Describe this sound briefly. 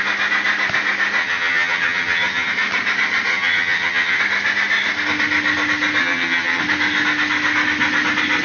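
HO-scale model steam locomotive and passenger coaches running on the track: a steady rolling rattle of small wheels on rail over a constant motor hum.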